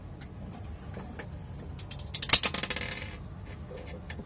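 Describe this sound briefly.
Metal parts of an angle-grinder stand handled and adjusted with cloth-gloved hands: scattered clicks and taps of metal on metal, and rubbing.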